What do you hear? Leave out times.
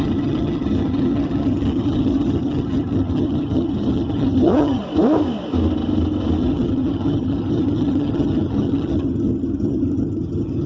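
Race car engine idling fast just after a cold start, steady.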